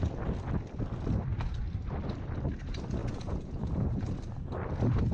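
Wind buffeting the microphone of a helmet camera during a fast downhill mountain-bike descent, over the rumble of knobby tyres on a rough dirt trail. Frequent clicks and knocks from the bike's chain and frame rattling over roots and bumps.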